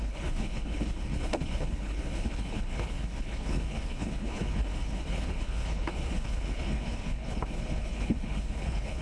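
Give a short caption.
Steady rush of airflow and wind buffeting on the microphone inside a Duo Discus glider cockpit in flight.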